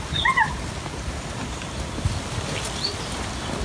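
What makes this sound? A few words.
animal call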